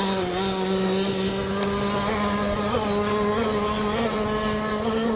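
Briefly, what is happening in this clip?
Two-stroke gas engine of an RC speedboat, a Trevor Simpson reed-case bottom end with a standard Zenoah top end, running at speed across the water. It holds a steady high note with a few brief wobbles in pitch.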